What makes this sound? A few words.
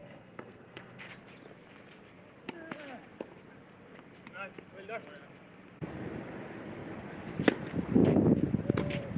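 tennis ball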